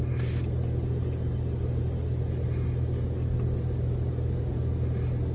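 Steady low hum with a short burst of hiss under half a second in.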